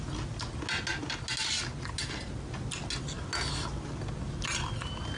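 Metal spoon clinking and scraping against a bowl of food: a string of irregular light clicks.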